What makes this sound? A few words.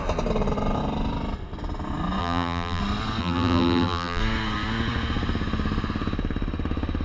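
engine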